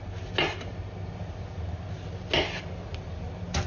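Chef's knife cutting through a yellow tomato and knocking on a plastic cutting board: three sharp knocks, the last one softer.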